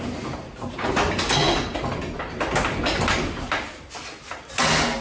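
Irregular metal clanks and scraping from hands-on work in a car's engine bay, as a Subaru EJ25 engine hanging on hoist chains is worked loose. One sharp clank near the end is the loudest and leaves a brief low ring.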